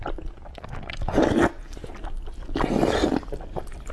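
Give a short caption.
Close-miked eating of fatty pork in sauce.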